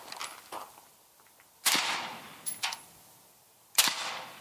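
Two suppressed 5.56 rifle shots from a 10.5-inch AR-15 pistol fitted with a Sig Sauer SRD762 30-calibre suppressor, about two seconds apart. Each is a sudden report with a short decaying tail.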